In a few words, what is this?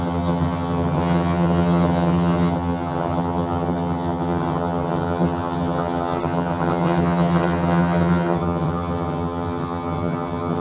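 traffic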